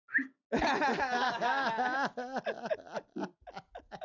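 A woman laughing, starting about a second in with a quick run of high pulses and tailing off into shorter, breathier chuckles.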